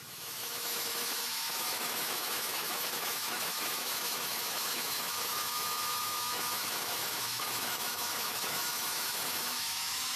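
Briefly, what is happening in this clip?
Small power grinder running against a car's sheet-metal tailgate, grinding off paint and metal with a steady hissing whine.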